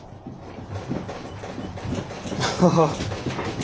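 Low rustling and handling noise, then a short voice-like sound near three seconds in.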